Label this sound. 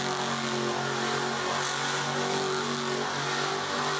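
truck engine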